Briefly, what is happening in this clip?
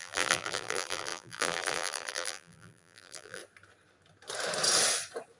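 Rattling and rustling handling noises in bursts.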